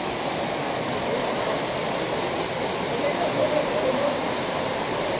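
Steady rushing of a waterfall cascading over rock ledges into a pool, with faint voices in the background.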